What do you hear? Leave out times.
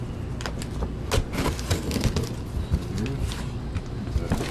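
Cardboard shipping box being opened by hand: scattered clicks and crinkling of tape and flaps.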